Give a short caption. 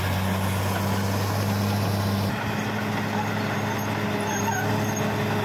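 Caterpillar D6R XL bulldozer's diesel engine working under load as the dozer pushes soil with its blade.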